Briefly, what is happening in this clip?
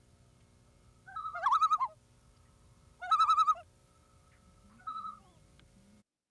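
Common loon tremolo calls.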